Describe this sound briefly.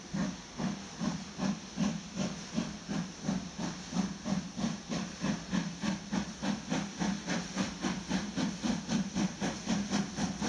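Steam locomotive 01 1075 starting its train away.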